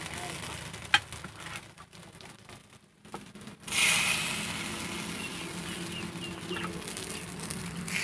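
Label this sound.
frying batter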